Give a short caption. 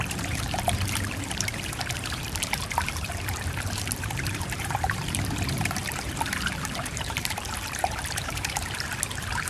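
Shallow forest creek trickling over small stones: a steady, even babble of water with many tiny splashes.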